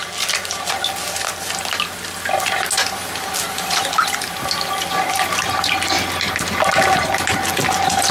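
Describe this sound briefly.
Bathwater splashing and dripping in a tub as a body is soaped and rinsed.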